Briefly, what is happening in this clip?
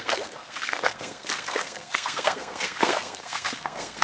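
Small river waves lapping and sloshing at a sandy shoreline in quick, irregular splashes.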